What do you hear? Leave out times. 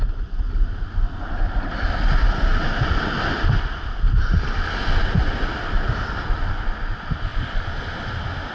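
Wind buffeting the camera microphone over the wash of surf on the beach.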